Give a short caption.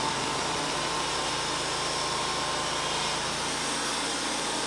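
Machinery running steadily.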